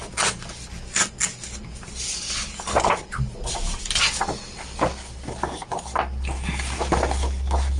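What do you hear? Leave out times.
Loose sheets of old book paper rustling and sliding as they are picked up, flipped over and laid down on a table, in short irregular rustles and light slaps.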